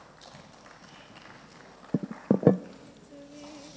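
A quick run of about four knocks a little over two seconds in, against a quiet hall, with a faint steady hum near the end.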